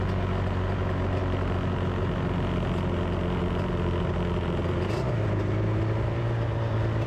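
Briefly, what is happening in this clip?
Off-road vehicle's engine running steadily while driving over sand dunes.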